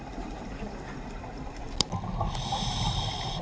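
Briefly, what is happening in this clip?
Scuba diver breathing through a regulator underwater.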